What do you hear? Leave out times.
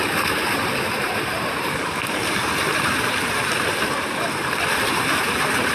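Water-fountain jets spraying up and splashing back into the pool, a steady rushing sound.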